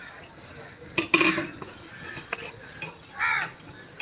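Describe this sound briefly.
Wood fire crackling under a cooking pot.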